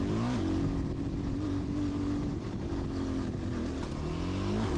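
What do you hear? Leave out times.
Petrol dirt bike engine revving hard and falling back again and again, with gear changes, as it is ridden around a motocross track.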